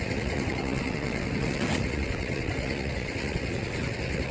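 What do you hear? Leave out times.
An engine idling steadily, a constant rumble with no change.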